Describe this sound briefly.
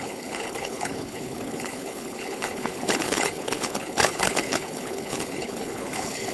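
Bicycle rolling along a city street.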